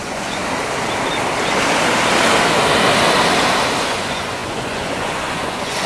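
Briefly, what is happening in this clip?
Small waves washing onto a sandy beach.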